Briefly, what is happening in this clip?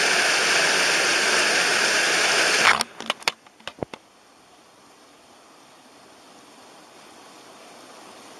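Rushing mountain stream, steady and loud.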